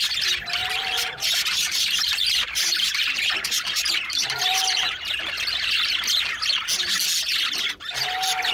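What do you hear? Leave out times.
Male budgerigar (parakeet) warbling: a continuous, rambling chatter of quick chirps, clicks and squawks.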